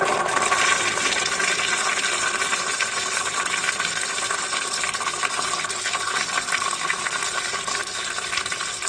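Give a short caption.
Urinal flushing several times.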